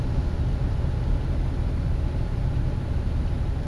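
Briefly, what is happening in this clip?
Steady low rumble of a car driving at speed on an open road: engine and tyre noise heard from inside the cabin.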